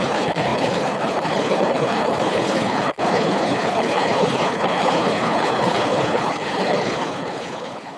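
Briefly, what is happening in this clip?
A freight train hauled by a JR Freight EH200 electric locomotive passes at close range.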